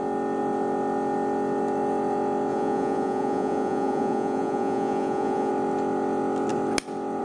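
A steady hum of several held tones, then about seven seconds in a single sharp crack as the Bocap FX Crown Mahameru PCP air rifle fires a pellet.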